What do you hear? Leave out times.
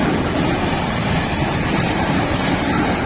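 Freight train of open gondola wagons rolling past at speed.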